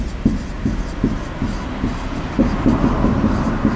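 Dry-erase marker writing on a whiteboard: a string of short, faint strokes and taps as a word is written out.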